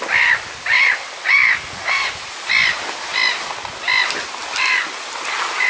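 A bird calling over and over, about ten evenly spaced calls, roughly one every two-thirds of a second.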